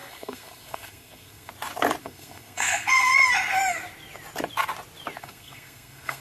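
A rooster crows once, a single call lasting just over a second, about three seconds in. Around it are a few light knocks and rubs from the plastic cover being pressed into place by hand.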